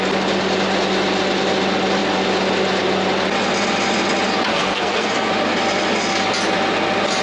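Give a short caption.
Steady hum of a running motor or machine, even and unchanging, with a few faint knocks of metal work.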